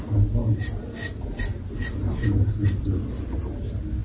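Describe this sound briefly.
Quick, evenly repeated short scraping strokes of a Karve CB double-edge safety razor across a lathered scalp on the final pass, in runs with pauses. A few short pitched yelps cut in.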